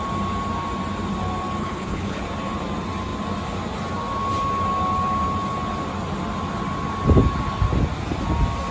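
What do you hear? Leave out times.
Electric train sounds. First a steady hum with a faint high tone inside a standing car.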